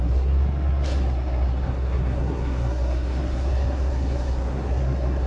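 Caterpillar M318D wheeled excavator's diesel engine running steadily under working load, with a faint hydraulic whine as the boom and grab swing. A brief hiss about a second in.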